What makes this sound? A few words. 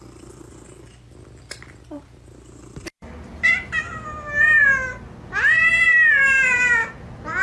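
animal cry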